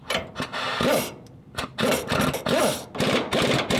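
Snap-on cordless power tool spinning in about seven short bursts, its motor pitch rising and falling with each trigger pull as bolts are run in on a steering box brace.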